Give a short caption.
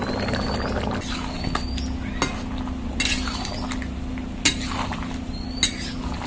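Fish-egg and spiny gourd curry simmering in a metal kadai, with a metal ladle clinking against the pan a few times.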